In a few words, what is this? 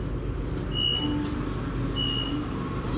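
warning beeper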